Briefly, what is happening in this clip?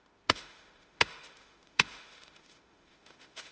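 Zippo 4-in-1 Woodsman hatchet chopping small sticks into kindling.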